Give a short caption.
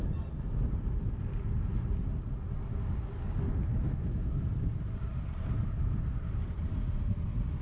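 Wind rushing over the microphone of a moving bicycle, with its tyres rolling on a rough dirt and asphalt path: a steady low rumble.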